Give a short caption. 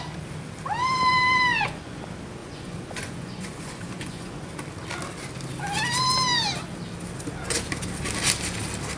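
Kittens meowing.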